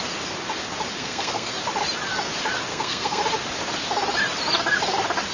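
Northern pintail ducks calling: a run of short, squeaky calls with a few higher whistled notes among them, coming more often and louder in the second half.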